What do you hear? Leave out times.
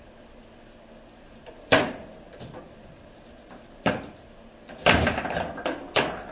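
Table football (foosball) in play.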